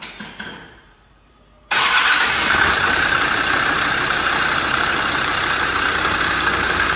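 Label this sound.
diesel engine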